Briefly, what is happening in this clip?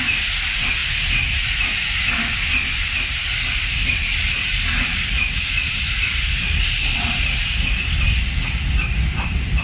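Steam hissing loudly from the LNER A4 steam locomotive 'Union of South Africa' as it pulls away.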